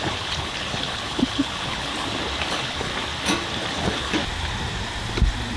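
Hot oil sizzling steadily in a pot as French fries deep-fry, with scattered small pops and a soft low knock near the end.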